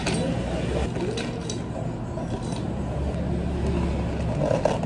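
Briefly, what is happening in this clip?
Long bar spoon stirring ice in a plastic cup of iced Earl Grey tea, with sharp clinks, followed later by several clicks and snaps as plastic dome lids are handled and pressed onto the cups. A steady low hum runs underneath.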